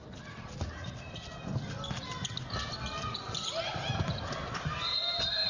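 Indoor handball arena during play: players' shouts and crowd voices echoing in the hall, with the handball bouncing on the court floor. A brief high steady tone sounds about four and a half seconds in.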